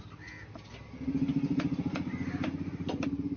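A knife chopping tuna flesh on a wooden chopping block, sharp knocks about twice a second. From about a second in, a loud engine runs close by, steady in pitch, and is louder than the chopping.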